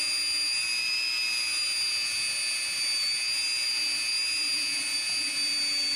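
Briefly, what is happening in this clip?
Small handheld rotary tool with a grinding stone running at a steady high whine, grinding down the worn valve-contact tips of diesel rocker arms to restore proper valve clearance.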